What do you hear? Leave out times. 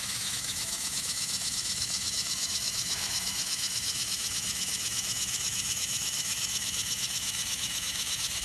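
LaserMen LM-2000W handheld laser welding head running a wire-fed weld along a steel butt seam.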